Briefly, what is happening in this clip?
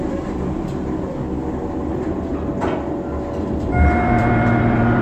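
Schindler hydraulic elevator.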